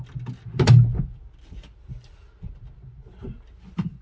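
A swivelling van seat from a Nissan Elgrand being handled and its mechanism worked: one loud clunk about a second in and a smaller knock near the end, with faint rattles and rustling between.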